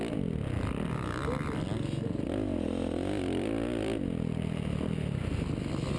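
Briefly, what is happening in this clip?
Yamaha YZ450F's single-cylinder four-stroke engine revving up and falling off again and again as the rider accelerates, shifts and rolls off around a motocross track, heard from an on-board camera.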